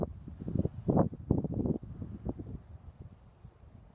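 Wind buffeting the microphone in irregular gusts, strongest in the first two seconds and dying down to a low rumble after that.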